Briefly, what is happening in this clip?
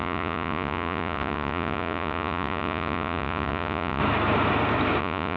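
Motor vehicle engine running steadily while driving, with constant engine and road noise.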